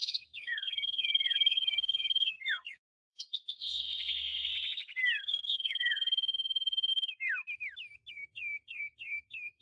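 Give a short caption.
Common iora (cipoh) calling busily.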